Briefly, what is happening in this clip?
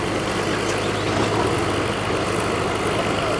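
Diesel pickup truck engine running steadily at low revs, with a hazy outdoor background.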